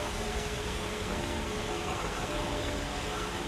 Tempelhofer Feld, Berlin, Deutschland - wind in poplar trees, church bells
place revisited on a hot summer day
(SD702, AT BP4025)
Berlin, Germany, 9 June 2014, 10:55